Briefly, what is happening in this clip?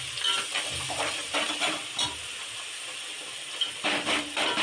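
Cooking in a pot.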